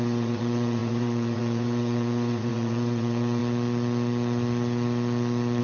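Steady electrical mains hum in the sound system, with one short click about a third of half a second in.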